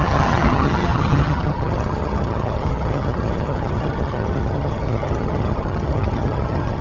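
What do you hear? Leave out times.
Wind rumbling steadily on a bike-mounted action camera's microphone while riding, with cars swooshing past.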